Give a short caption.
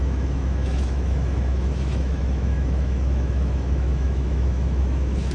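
Steady low drone of site machinery running, with a few faint knocks as the blast hoses are handled.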